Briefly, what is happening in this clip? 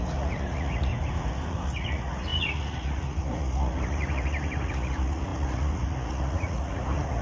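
Canada goose goslings peeping in short, high chirps now and then.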